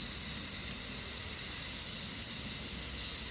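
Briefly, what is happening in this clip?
Steady outdoor background noise.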